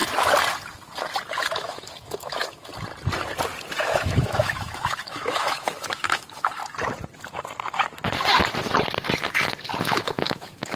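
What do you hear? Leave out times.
Water sloshing and splashing in uneven swells as hands rub and rinse the muddy roots of freshly dug water taro.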